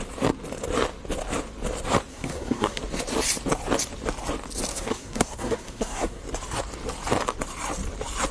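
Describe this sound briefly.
Close-miked biting and chewing of chunks of freezer frost: a dense, continuous run of crunching and crackling with no real pauses.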